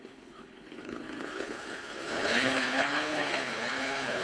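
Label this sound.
chainsaw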